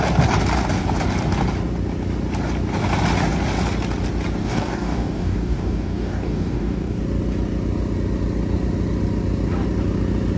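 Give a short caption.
Link-Belt excavator's diesel engine running steadily during demolition.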